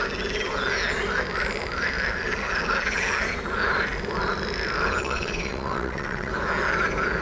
Soundscapes > Nature
Frog concert
Frogs croaking in a pond with some fx to exaggerate a little
frogs, pond